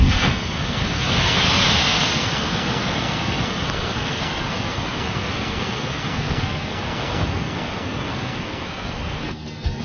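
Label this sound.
ocean waves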